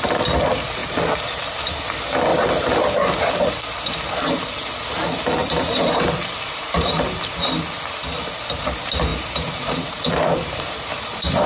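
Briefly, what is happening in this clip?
Chopped onions frying in oil in a coated saucepan, with a spatula stirring and scraping the pan in irregular strokes over a steady gentle sizzle as the onions soften.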